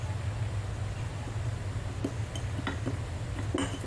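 A few faint, light clicks of fingertips and nails against a glass mug as vinyl stickers are pressed onto it, the sharpest near the end, over a steady low hum.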